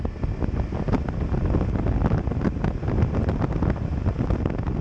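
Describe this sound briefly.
Wind rushing over the microphone of a motorcycle moving at road speed, a steady low buffeting that covers the engine and tyre noise.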